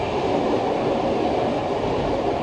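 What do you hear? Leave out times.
PKP TLK passenger train running along the rails at night: a steady rumble of the moving carriage with irregular sharp clacks as the wheels pass over rail joints.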